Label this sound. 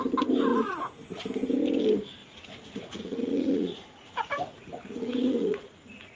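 bird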